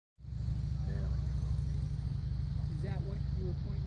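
Wind buffeting the microphone, a loud steady low rumble, with faint voices talking in the background.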